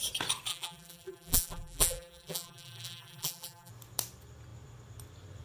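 A run of sharp clicks and taps over a low room hum, the two loudest about a second and a half and two seconds in, with fainter ticks after.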